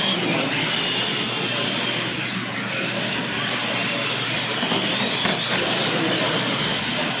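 R/C monster trucks racing on a concrete floor: the electric motors and geartrains whine, the pitch rising and falling with the throttle, over a steady grinding of drivetrain and tyres.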